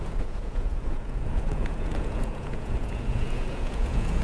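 Wind buffeting the microphone on the roof of a moving bus, over the low rumble of the bus and falling rain.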